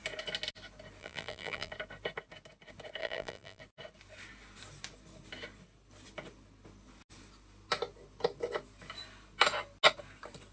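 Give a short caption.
Small metal tooling being handled: irregular clinks, clicks and light scraping as a spotting drill is fitted into the mill's spindle collet.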